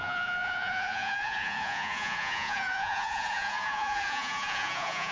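Car tyres squealing continuously as a car spins in a burnout, a long wavering screech.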